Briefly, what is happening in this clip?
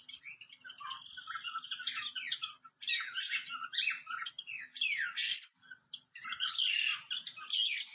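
A mixed aviary flock of parakeets, lovebirds and finches squawking and chirping, many birds at once, in shrill bursts broken by a few short lulls.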